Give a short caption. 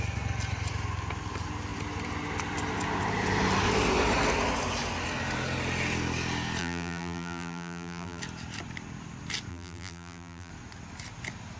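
Road vehicles passing close by.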